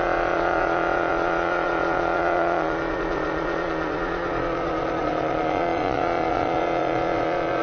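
Corded electric hair clippers buzzing steadily as they cut close to the scalp on the back and sides of the head for a skin fade. The buzz drops a little in level about two and a half seconds in and comes back up near the end.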